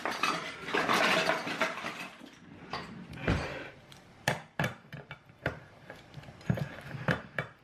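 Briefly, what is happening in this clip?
Hand-held can opener cranked around the lid of a tin of chilli beans.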